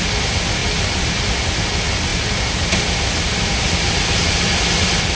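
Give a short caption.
A steady wash of noise with faint held tones underneath: a droning noise passage in a post-rock/screamo album track. The noise thickens and thins.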